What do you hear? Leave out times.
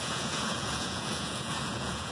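Freight train cars, covered hoppers and tank cars, rolling past on steel wheels and rail: a steady, even rumble and rush that does not let up.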